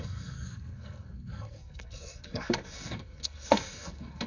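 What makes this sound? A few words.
marinating meat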